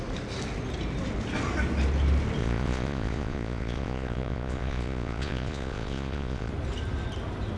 Maribor, Trg Leona Stuklja - late afternoon ambience
place revisited, nothing much happens...
(Sony PCM D50, Primo EM172)